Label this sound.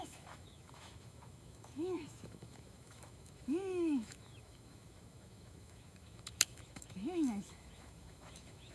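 woman's voice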